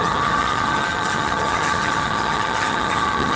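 Steady mechanical hum with a few high, level whining tones over a constant hiss.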